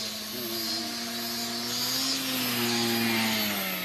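Small RC seaplane's motor and propeller buzzing as it taxis on the water, rising a little in pitch and loudness about two seconds in, then dropping in pitch near the end.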